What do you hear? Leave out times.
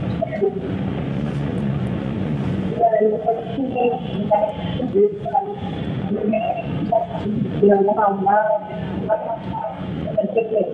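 Telephone line audio on air with interference: a steady hiss and low hum.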